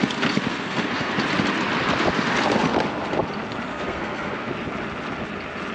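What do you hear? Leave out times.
Wind rushing over the microphone and road noise from a delivery bike in motion, with scattered small knocks and rattles.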